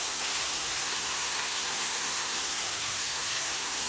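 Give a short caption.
Waterfall cascading over rocks: a steady, even rush of falling water, with the hiss strongest in the high range.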